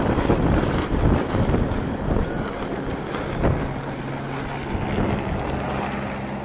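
Medical helicopter's rotor and turbine engine as it climbs away overhead, with rotor downwash buffeting the microphone. Loudest at first, it eases off slowly as the helicopter gains height.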